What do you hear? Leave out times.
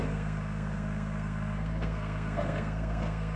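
John Deere 240 skid steer's three-cylinder diesel engine running steadily.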